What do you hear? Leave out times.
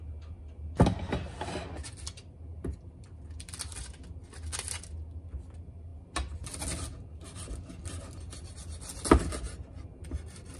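Kitchen handling sounds: dishes and chopsticks knocking on a counter and a knife cutting on a wooden cutting board.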